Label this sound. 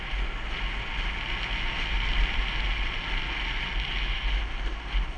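snow sliding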